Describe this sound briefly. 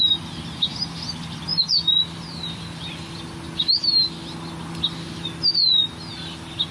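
A songbird chirping over and over.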